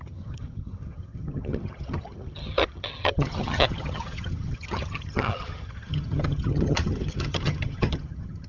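Water splashing and knocks against the kayak as a hooked monchong (sickle pomfret) is grabbed at the surface and hauled aboard, with sharp handling clicks throughout and wind rumbling on the microphone.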